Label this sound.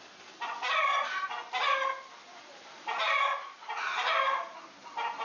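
chicken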